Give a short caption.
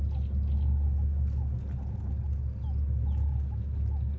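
Small boat's outboard motor running low and steady, with brief bird chirps repeating over it.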